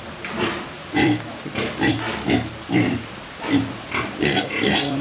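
Pig grunting over and over in short calls, about two to three a second.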